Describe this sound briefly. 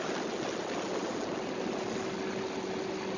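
Paramotor engine and propeller running at a steady cruise: a constant drone that holds one pitch throughout.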